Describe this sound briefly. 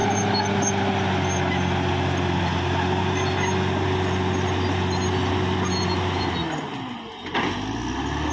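Caterpillar D6R XL bulldozer's diesel engine working at steady high revs.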